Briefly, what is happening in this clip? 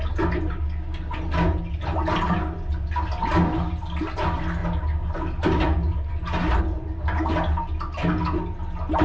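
Water sloshing and gurgling inside an aluminium boat hull's anchor well, over the steady low hum of the bilge pump running as it is tested to drain the well.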